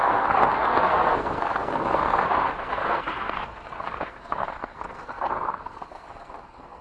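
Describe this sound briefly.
Kawasaki KLR 650 single-cylinder dual-sport motorcycle riding over a rough gravel road: engine running under wind buffeting on the camera microphone, with many small knocks and rattles from the bumpy surface.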